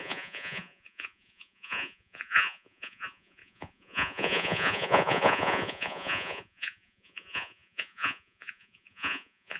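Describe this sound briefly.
A hand rummaging in the plastic liner of a cereal box.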